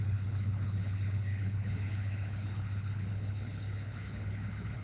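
Passenger coaches of an Indian Railways express train rolling past on the track, a steady rumble and hiss of wheels on rail that eases slightly as the train moves on.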